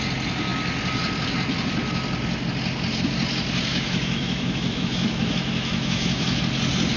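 Steady low locomotive engine rumble with a hiss over it, even throughout: the sound of the diesel that pushes the non-running steam locomotive.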